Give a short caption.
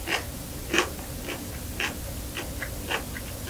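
Close-up chewing of green chili peppers and dried baby anchovies: a scatter of small, irregular crunches.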